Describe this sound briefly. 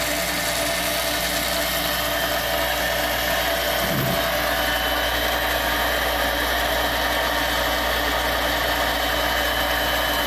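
Harbor Freight 7x10 mini lathe running steadily with its chuck and workpiece spinning: an even whir of motor and gears holding several steady tones.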